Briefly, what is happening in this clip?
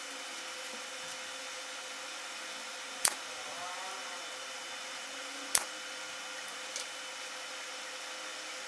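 Sharp wooden taps, about ten in small clusters, as molding strips are set and pressed onto a birch cabinet door panel, over a steady workshop machine hiss with a faint hum.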